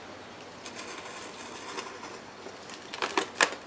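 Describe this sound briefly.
Clear packing tape being peeled off a cardboard box.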